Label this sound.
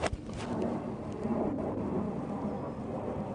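golf club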